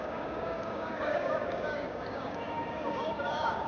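Many overlapping voices of spectators around the mats, a steady chatter in which no single speaker stands out.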